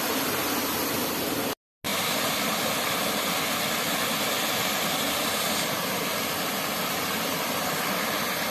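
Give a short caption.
Waterfall on a creek, a continuous even rush of falling water.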